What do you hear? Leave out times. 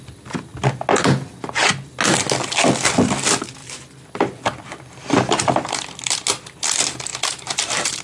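Packaging of a Topps Tier One baseball card box being torn open and crinkled: irregular bursts of tearing and crumpling wrapper.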